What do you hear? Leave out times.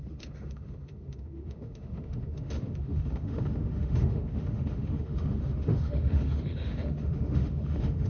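A car driving slowly along rough town streets, heard from inside the cabin: a steady low engine and tyre rumble with scattered small knocks and rattles from the uneven road surface.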